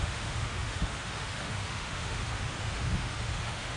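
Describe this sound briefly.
Heavy, steady rain falling on open water and a thatched roof.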